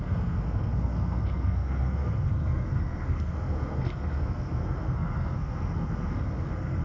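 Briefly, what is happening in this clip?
AM General M998 Humvee driving, its engine running steadily under road noise.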